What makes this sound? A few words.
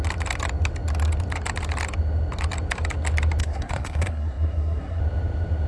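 keyboard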